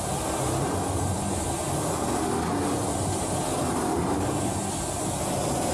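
Shark upright vacuum cleaner running on thick-pile carpet, getting louder and softer as it is pushed back and forth.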